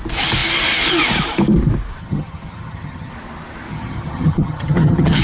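Cordless drill/driver running in two short bursts, each about a second long, driving screws that fasten a car speaker into a kick panel, with knocks of handling between the bursts.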